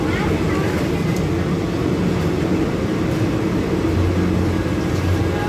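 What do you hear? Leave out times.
Steady rumble of Indian Railways passenger coaches rolling past close by on the next track, wheels running on the rails, with a low steady hum underneath.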